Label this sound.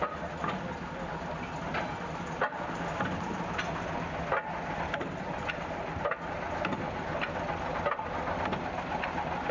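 diesel locomotive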